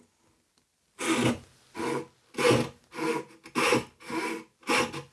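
Backsaw cutting into a small block of wood: a regular run of rasping push and pull strokes, nearly two a second, starting just over half a second in. The saw reaches 20 mm deep in five strokes.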